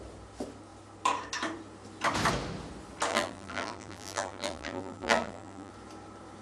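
A series of irregular knocks and short scrapes, about a dozen over several seconds, with a longer scrape between one and a half and two and a half seconds in and the sharpest knock near the end.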